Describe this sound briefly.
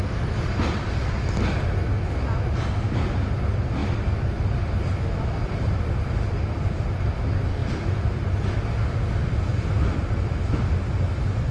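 Passenger train running on the rails.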